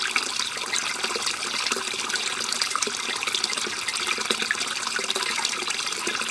gurgling water in the mountains
gurgling water river in the mountains
air, gemericik, gurgle, mountain, river, water